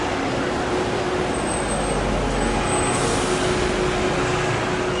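Double-decker bus driving past close by, its engine running steadily over street traffic noise, with a short hiss of air a little after three seconds in.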